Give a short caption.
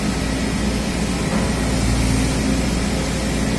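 Excavator's diesel engine running steadily, with a low, even hum.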